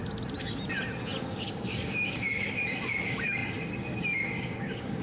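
Wild birds calling in the bush, a run of short repeated chirps and a few quick upward-sweeping whistles, with a fast trill at the start, over a steady low background hum.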